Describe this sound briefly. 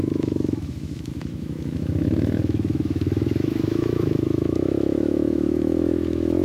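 Single-cylinder trail bike engine, a Yamaha XTZ125, running under way on a muddy dirt trail, its pitch rising and falling with the throttle.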